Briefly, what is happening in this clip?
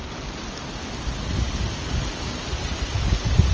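Wind buffeting an outdoor microphone: a low, uneven rumble over a faint hiss.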